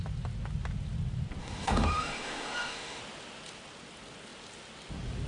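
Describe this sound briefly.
Rain with a low rumble of thunder.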